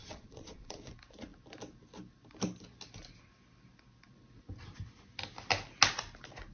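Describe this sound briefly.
Small screwdriver working the motherboard screws of a laptop: a string of light, irregular clicks and ticks of the tool tip on screw heads and the metal chassis.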